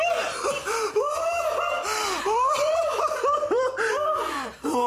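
People laughing hard: a long run of quick, rising-and-falling bursts of laughter. A short held voiced tone sounds near the end.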